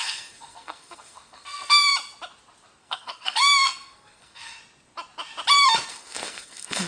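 Junglefowl calling: three short arched calls about two seconds apart, with scattered rustles and ticks from the leaf litter between them.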